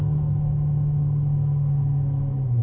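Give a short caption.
Toyota MR2's 2ZZ-GE inline-four engine running hard on track, heard from inside the cabin. The engine note climbs.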